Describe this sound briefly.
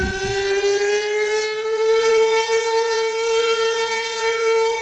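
Sentry 3V8-H electromechanical warning siren sounding one steady tone.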